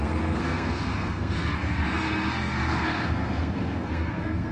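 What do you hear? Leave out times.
A pack of Midwest Modified dirt-track race cars running their V8 engines at racing speed.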